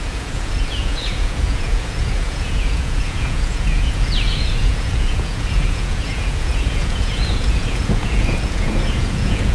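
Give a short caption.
Outdoor ambience: a steady low rumble under scattered short, high bird chirps.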